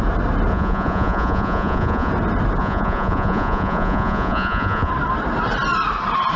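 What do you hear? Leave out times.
Steady road and engine noise of a car driving at highway speed, heard from inside the cabin.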